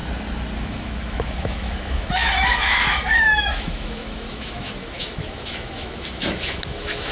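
A rooster crowing once, about two seconds in, a call of roughly a second and a half that falls away at the end, over a steady low rumble. A few light knocks follow near the end.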